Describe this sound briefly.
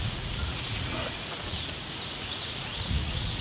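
Birds chirping again and again.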